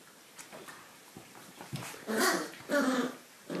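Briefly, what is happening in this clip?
Border collie play-growling while mouthing puppies.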